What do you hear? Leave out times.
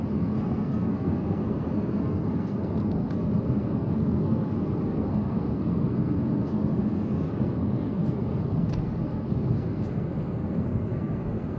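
Steady road and tyre noise heard inside a car's cabin at road speed.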